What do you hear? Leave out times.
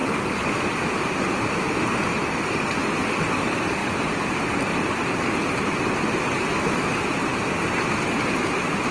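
River rapids rushing over rocks: a steady, even rush of whitewater.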